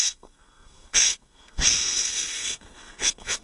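A person's shushing hisses: a short one, one about a second long, then a quick run of short 'shh's near the end, a handler's calming call to a herding sheepdog.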